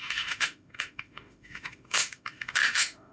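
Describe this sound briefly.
Series of sharp plastic-and-metal clicks and clacks from a gas-blowback airsoft Glock pistol being handled and reassembled, its slide fitted back onto the frame by hand.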